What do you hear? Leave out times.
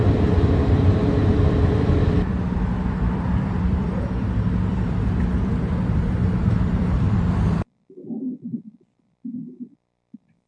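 Busy ambience on a train station platform beside a parked electric train.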